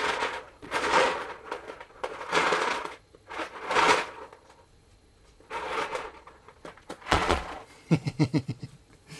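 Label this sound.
handling noise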